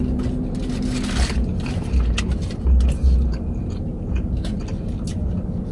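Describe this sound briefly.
A person biting into a burger and chewing it with closed mouth, giving short soft mouth clicks, over a low steady rumble.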